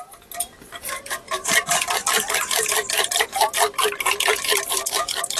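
Wooden chopsticks whisking briskly inside a small stainless steel cup: a fast, even run of clicks against the metal, each with a slight metallic ring.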